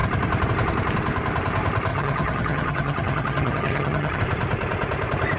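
Twin engines of a small outrigger fishing boat running steadily underway, a loud, fast, evenly pulsing drone. The owner says the engines are run down for lack of maintenance.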